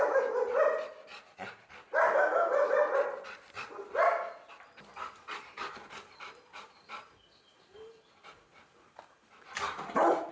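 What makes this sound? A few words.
dog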